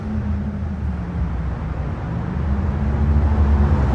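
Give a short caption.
Low rumbling street traffic with a steady, slowly wavering hum.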